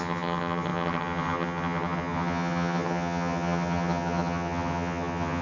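Steady road traffic noise from vehicles passing.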